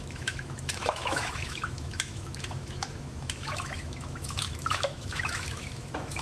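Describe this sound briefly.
Water splashing and sloshing as hands work freshly made rice cakes in a basin of cold water, with many small splashes and drips over a steady low machine hum.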